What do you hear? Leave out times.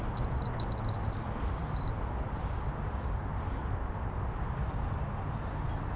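An insect trilling steadily in fast high pulses, over a low outdoor background rumble.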